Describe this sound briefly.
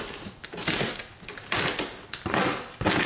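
Duct tape being ripped off a cardboard box and the cardboard flaps pulled open, in a long run of irregular tearing, crackling and thudding.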